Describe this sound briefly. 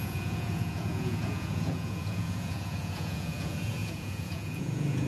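Handheld angle grinder grinding the steel of a tractor trolley body, a steady motor whine over the hiss of the disc on metal.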